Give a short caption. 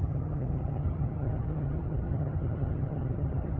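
Steady low road and engine noise heard from inside the cabin of a 2021 Toyota Tacoma TRD Off Road pickup cruising on a highway.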